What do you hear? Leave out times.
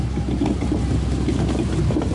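Purse-seine fishing boat's engine running steadily under way, with water rushing along the hull and irregular short knocks.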